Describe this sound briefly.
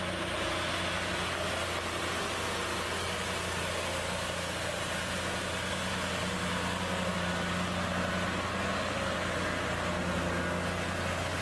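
Caterpillar C7 inline-six diesel of a Ford F750 water truck running steadily as the truck drives and sprays, with the hiss of water jetting from the spray heads onto gravel.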